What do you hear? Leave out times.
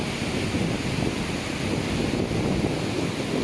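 Steady, loud rush of a waterfall cascading down rock ledges.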